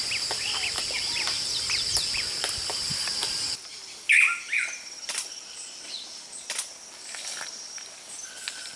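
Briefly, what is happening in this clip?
Wild birds calling and chirping over a steady high-pitched insect drone, in several spliced field-recording segments.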